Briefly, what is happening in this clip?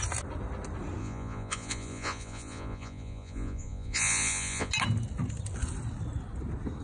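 Handling noise at a barrel charcoal smoker.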